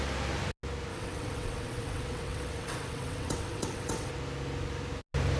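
Newly built desktop PC running just after power-on: a steady whoosh from its CPU-cooler and case fans with a steady hum under it, and three light clicks a little past the middle.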